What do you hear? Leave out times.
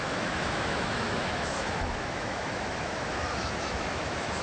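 Ocean surf washing onto a sandy beach, a steady rush of noise.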